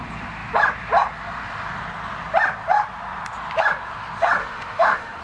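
A dog barking repeatedly: about seven short, sharp barks, several coming in quick pairs, over a steady background hiss.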